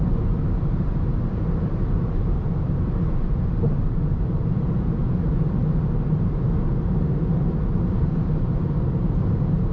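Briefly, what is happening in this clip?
Steady in-cabin drone of a Toyota Corolla Touring Sports 2.0 Hybrid cruising on the motorway: tyre, wind and drivetrain noise, heaviest in the low end.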